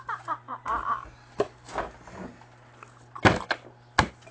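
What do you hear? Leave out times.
Scattered knocks and thumps of a drinking glass and a plastic water jug being handled and set down on a table.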